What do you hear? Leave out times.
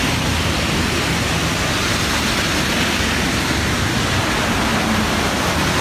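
Rain and traffic on a wet city street: a steady hiss of rain and tyres on the soaked road, swelling and easing as cars pass.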